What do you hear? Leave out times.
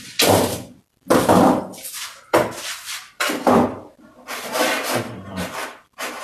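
Wooden sticks and slats being handled and set in place on a wooden wing frame.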